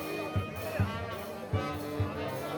Rue Wenceslas Riviere, Réunion - ORCHESTRE WAKI BAND CILAOS
ORCHESTRE WAKI BAND CILAOS lors du buffet de la remise de l'écharpe du Maire